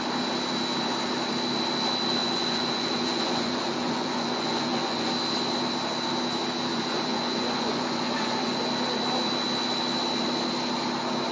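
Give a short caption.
Monolayer blown film extrusion line running: a steady machine drone with a constant high whine over it.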